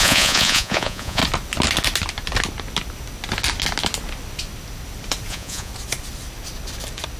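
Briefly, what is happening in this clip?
Clear plastic bag crinkling and rustling as a plush toy is worked out of it by hand.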